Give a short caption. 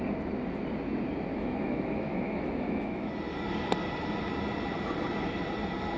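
Steady rumble of jet aircraft and ground equipment on an airport ramp.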